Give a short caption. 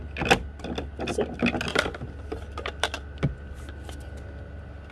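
Handling of a home-built PVC pipe transducer mount as it is worked loose and lifted off its 3D-printed deck base.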